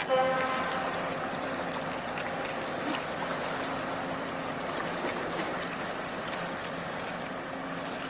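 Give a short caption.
Steady low engine drone from a passing container ship and its escort tug, over a wash of moving water.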